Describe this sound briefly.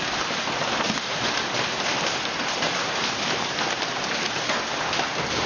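Heavy downpour of rain and hail hitting the ground and a parked car in a thunderstorm, a dense steady patter.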